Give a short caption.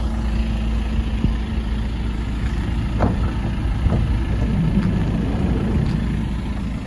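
Ford Transit minibus diesel engine idling steadily, with a few short thumps over it.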